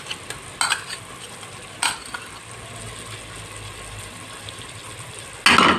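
Spiced masala frying gently in a pot with a faint steady sizzle. A spoon knocks and scrapes while crushed pomegranate seed is emptied into it: a sharp click about half a second in, another about one and a half seconds in, and a louder clatter near the end.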